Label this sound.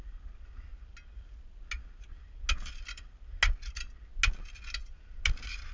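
digging bar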